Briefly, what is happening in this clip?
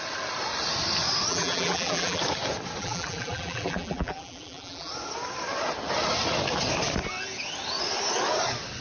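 Brushless electric motor of a radio-controlled monster crawler truck whining up in pitch and dying away again in repeated bursts as the throttle is punched, with tyre noise on wet pavement and grass.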